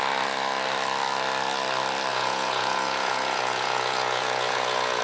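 DeWalt 12V Xtreme impact driver hammering steadily on speed 3 as it drives a 6-inch lag screw into a log, a continuous rapid rattle without letup.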